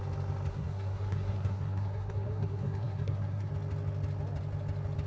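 Early John Deere two-cylinder tractor engine idling with a steady, even, rapid beat.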